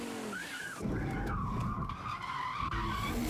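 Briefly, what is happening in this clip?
Lamborghini Huracán's V10 engine revving up and down hard as the car drifts, with tires sliding and squealing on the pavement. The engine pitch climbs and drops again and again.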